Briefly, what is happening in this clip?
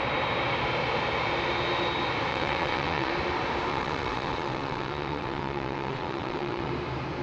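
Boeing 787-8 airliner's turbofan engines running steadily as it taxis close by.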